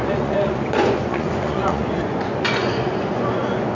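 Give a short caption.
Ballfield ambience.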